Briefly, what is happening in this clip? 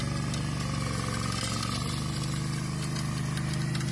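AS-Motor 830 Enduro ride-on high-grass mower's 14 hp engine running steadily as the machine mows and mulches overgrown grass and brush.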